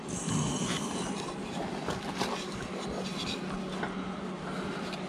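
Carving knife cutting into a hard wood blank: short, scratchy slicing and scraping strokes, with a sharp crack of a cut just after the start. A low steady hum runs underneath.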